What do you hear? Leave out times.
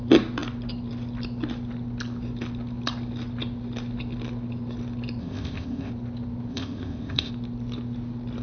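A person chewing and crunching food up close, with scattered short crunches and mouth clicks, over a steady low hum.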